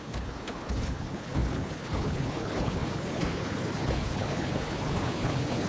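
Loud, steady roar of churning white water, with a few sharp knocks in the first second or so.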